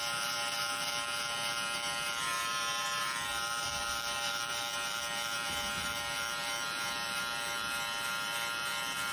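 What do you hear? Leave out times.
Cordless electric hair clipper with a guard comb buzzing steadily as it cuts short hair at the back of the neck, its tone shifting slightly a few times as the blade meets the hair.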